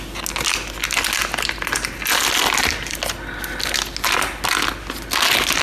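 Foil wrapper crinkling as a block of cream cheese is unwrapped, in irregular rustling bursts, loudest about two seconds in and again near the end.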